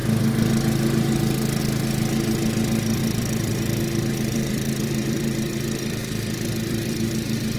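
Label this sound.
lawn mower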